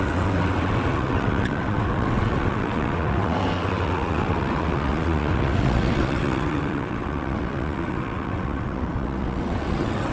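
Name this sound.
police siren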